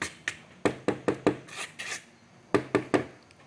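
Silicone spatula scraping creamed butter and sugar down the sides of a mixer bowl: a string of short scrapes and light knocks against the bowl at irregular intervals.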